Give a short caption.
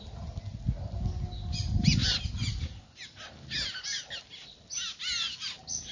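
A flock of small seed-eating birds at a grain feeder: scattered sharp chirps and chip calls.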